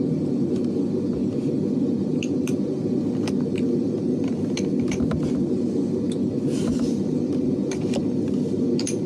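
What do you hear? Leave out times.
Scattered light clicks and taps of small makeup items being handled in a makeup bag, over a steady low hum. One sharper knock comes late on.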